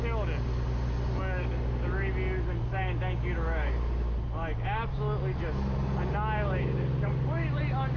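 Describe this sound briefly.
Semi truck's diesel engine pulling steadily, heard from inside the cab.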